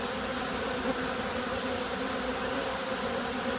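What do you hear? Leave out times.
Steady buzzing hum of a crowd of honeybees flying about a wooden hive entrance, busy enough that the beekeeper wonders whether it is robbing.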